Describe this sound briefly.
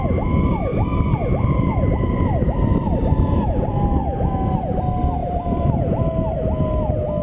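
Fire truck sirens sounding while the truck drives on a call. One siren repeats a fast up-and-down cycle throughout.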